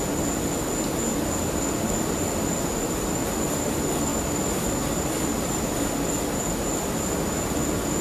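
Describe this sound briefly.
Steady room tone: an even hiss and low hum with a constant thin, high-pitched whine.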